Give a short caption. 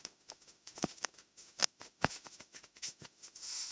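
Footsteps on a dirt forest trail.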